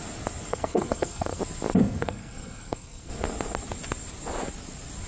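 Distant fireworks going off: one sharp boom about two seconds in, with scattered smaller pops and cracks before and after it.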